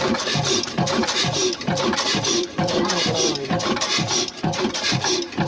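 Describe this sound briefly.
Old Ruston Hornsby 26 hp horizontal diesel engine running steadily, with a fast, even mechanical clatter.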